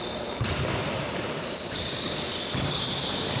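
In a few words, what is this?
futsal game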